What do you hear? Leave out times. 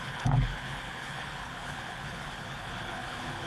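Kayak on the water.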